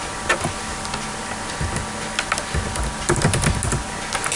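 Computer keyboard keystrokes, faint and scattered, with a quicker run of key taps about three seconds in.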